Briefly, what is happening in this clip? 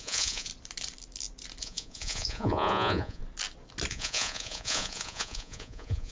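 Foil trading-card packs torn open and crinkled by hand, in several separate bursts of tearing and rustling.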